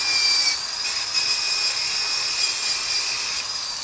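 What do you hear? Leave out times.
Cordless drill running at high speed with a grinding bit against steel, throwing sparks. It makes a steady high whine that sags in pitch as it is pressed in.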